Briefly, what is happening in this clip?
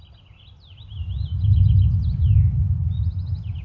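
Songbirds chirping and trilling.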